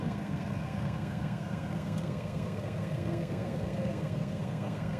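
A steady low hum runs throughout, with a faint tick about two seconds in.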